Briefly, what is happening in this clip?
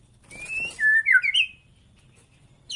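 White-rumped shama singing: a varied run of whistled phrases, rising and falling notes and quick trills.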